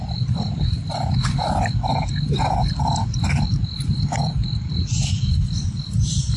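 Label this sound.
monkey eating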